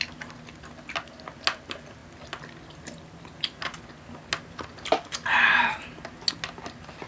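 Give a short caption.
Eating sounds at a table: scattered clicks and taps of hands and utensils on plates and seafood.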